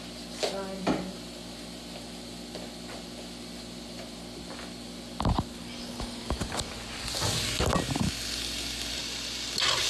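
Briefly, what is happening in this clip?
Chopped onions sizzling in a hot stainless steel pan, stirred and scraped with a spatula in repeated strokes.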